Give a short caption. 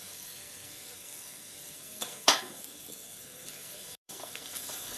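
Puris deep-frying in hot oil in a kadhai.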